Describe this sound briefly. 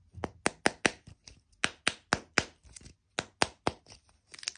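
Foil-wrapped plastic lollipop surprise eggs handled close up.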